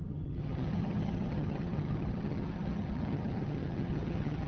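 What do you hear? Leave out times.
A Super Puma-type twin-turbine helicopter running on the ground, its rotor turning, with a steady dense rumble and a thin high turbine whine.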